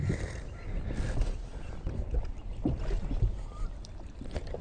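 Bass boat under way, its motor and the water making a continuous low rumble with wind on the microphone, broken by a few sharp knocks and clatters.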